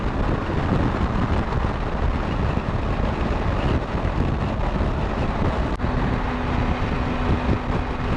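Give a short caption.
Wind rushing over the microphone of a BMW R1250GSA motorcycle at highway speed, with the bike's boxer-twin engine running steadily underneath.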